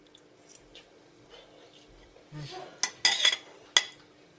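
Cutlery clinking and scraping against a plate several times, the loudest single clink near the end.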